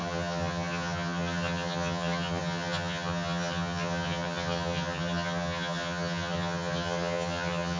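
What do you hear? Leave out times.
Batter-coated chicken pieces deep-frying in a pan of hot oil: a steady sizzle crackling with many small pops. A steady low hum runs underneath.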